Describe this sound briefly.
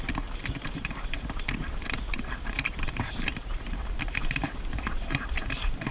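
Thule running stroller pushed at a run along a paved path, heard from a camera on the stroller: a steady low rumble with a quick, irregular stream of clicks and knocks from the wheels and frame.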